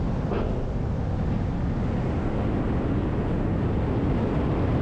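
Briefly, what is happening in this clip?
City bus on the move: steady low rumble of engine and tyres, with wind noise on the microphone.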